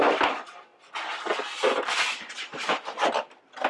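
A couple of sharp knocks, then about two and a half seconds of continuous scraping and rubbing as a small Monoprice Select Mini 3D printer is pulled out of its styrofoam packing insert, ending in a few light clicks.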